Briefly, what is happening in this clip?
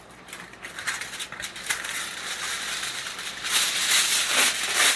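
Sheet of aluminum foil crinkling and crackling in irregular bursts as it is handled and pressed over a smoker's drip pan.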